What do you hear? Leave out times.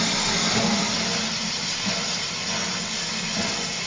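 Steam locomotive letting off steam.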